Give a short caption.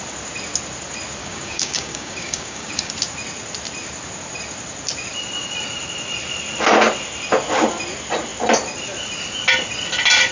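Light metallic clicks of small motorcycle clutch parts being handled and fitted.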